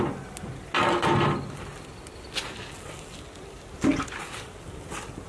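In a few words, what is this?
knock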